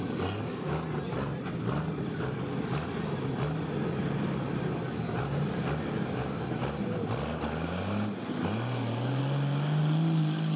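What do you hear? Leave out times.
Cummins diesel engine of a mega truck working hard in deep mud.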